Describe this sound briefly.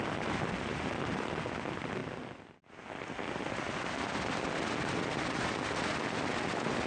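Heavy downpour: a dense, steady hiss of rain pelting pavement and wet ground.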